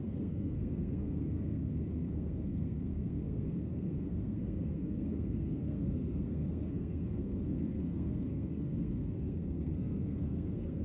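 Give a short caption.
Boeing 737-700 climbing out just after takeoff, heard inside the cabin: its CFM56 jet engines at climb thrust make a steady low rumble that does not change.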